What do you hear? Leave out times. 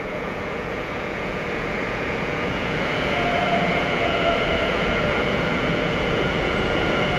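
NS Sprinter Nieuwe Generatie (SNG) electric train arriving.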